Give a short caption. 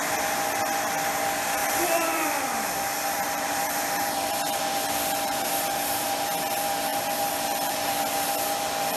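Micro burner running steadily.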